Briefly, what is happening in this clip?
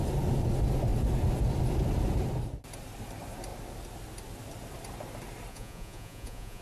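Engine and tyre rumble inside a moving car's cabin, picked up by a dash camera's microphone.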